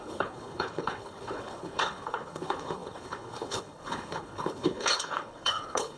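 Light metal clicks and clinks of a hand wrench working a 10 mm bolt loose on a motorcycle's air filter box, irregular, about one every half second, with a short ringing clink near the end.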